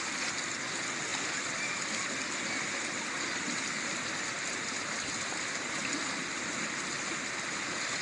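Mountain river water rushing steadily over stones.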